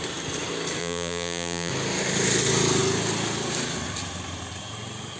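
An engine of a passing motor vehicle, its hum growing louder to a peak about two and a half seconds in and then fading away.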